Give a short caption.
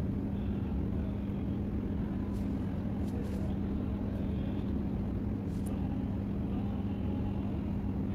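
Steady low mechanical hum with a constant droning tone.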